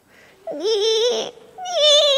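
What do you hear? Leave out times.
A woman's voice imitating the awful squeal of a runt piglet.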